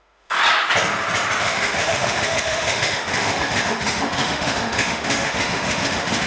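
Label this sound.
motorcycle engine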